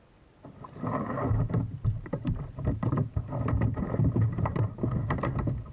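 A hooked fish thrashing at the side of a plastic kayak, with rapid irregular knocks on the hollow hull and splashing for about five seconds, starting about half a second in.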